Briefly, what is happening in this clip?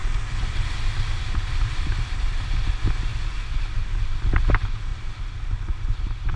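Wind buffeting an action camera's microphone while riding a bicycle down a gravel dirt road. A steady low rumble is broken by frequent short clicks and knocks as the bike jolts over stones and ruts.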